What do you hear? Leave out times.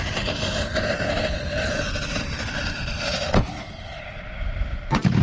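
A lit firework fuse hissing and crackling.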